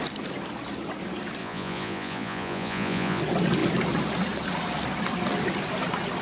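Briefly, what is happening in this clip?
Knife blade scraping down a peeled stick in repeated strokes, shaving feather-stick curls, over a steady rush of running water.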